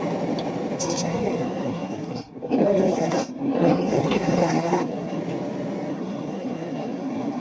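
Atlas propane forge burner running with a steady rushing noise, louder for a couple of seconds mid-way, with a few light clinks of steel tools on the anvil.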